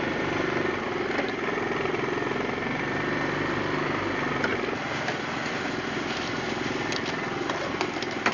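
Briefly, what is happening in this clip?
ATV engine running steadily as it drives across rough field ground.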